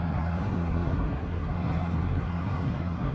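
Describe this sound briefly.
Inside the cabin of a 1995 Chevy Tahoe cruising at about 35–40 mph, with a steady engine hum under road and tyre noise.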